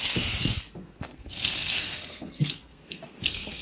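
A curtain being drawn closed along its rail: the runners slide in the track in two short runs, each under a second, followed by a few light clicks.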